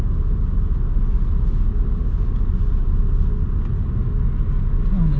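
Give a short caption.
Steady low rumble of a car idling, heard from inside the cabin.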